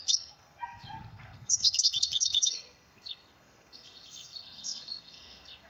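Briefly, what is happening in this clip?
European goldfinch singing.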